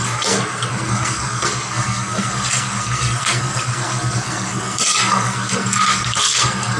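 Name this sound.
spoon in wok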